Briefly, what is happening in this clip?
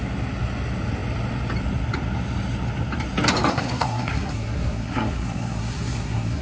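Hitachi ZX130-5N excavator's diesel engine running steadily while the hydraulics work the boom and bucket digging sand. A few clanks and knocks from the bucket and linkage.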